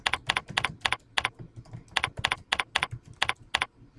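Computer keyboard being typed on: a run of about fourteen separate keystrokes, a few a second, as a short title is typed in.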